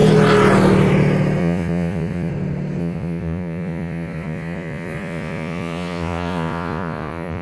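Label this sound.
car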